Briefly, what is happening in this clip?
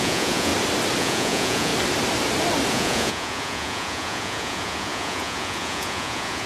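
Steady rush of falling water from a waterfall.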